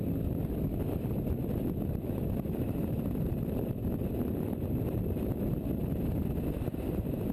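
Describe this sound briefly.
BMW R1200GS boxer-twin engine running at a steady road speed, heard through a heavy, steady rush of wind on the camera microphone.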